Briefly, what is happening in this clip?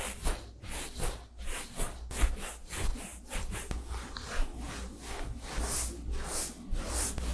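A knit glove rubbing through a Shiba Inu's thick fur in quick, repeated close-up strokes.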